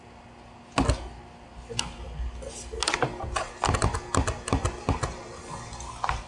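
Computer mouse and keyboard clicks. A single sharp click comes about half a second in, a quick run of clicks follows in the middle, and scattered clicks come near the end.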